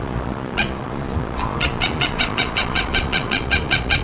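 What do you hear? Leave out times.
Cooper's hawk giving its harsh cackling call: one note.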